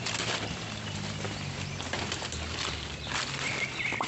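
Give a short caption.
Footsteps crunching and rustling through dry leaf litter and undergrowth, an irregular run of short crackles as plants brush past.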